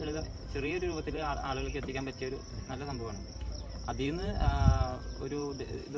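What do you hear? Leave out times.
People talking in Malayalam over the steady high chirring of crickets.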